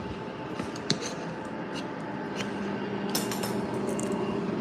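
Light clicks and taps of a plastic oil bottle and a stainless steel pan being handled at the counter, with a sharper click about a second in and a short noisier burst a little after three seconds, over a faint steady hum.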